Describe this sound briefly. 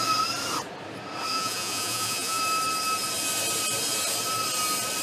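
Power tool in a car body shop running with a steady high whine over a hiss.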